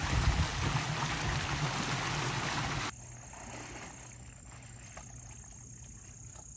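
Water gushing and splashing hard over a container, which cuts off abruptly about three seconds in. Then faint water sloshing as a man wades in a shallow creek, under a thin, steady high whine.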